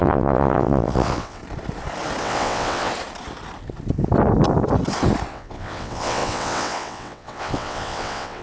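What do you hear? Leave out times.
Skis carving and scraping on packed snow.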